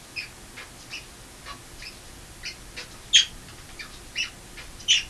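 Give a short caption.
A small bird chirping faintly.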